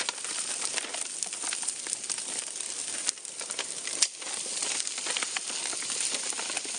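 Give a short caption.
Canadian bacon frying in a pan over a campfire.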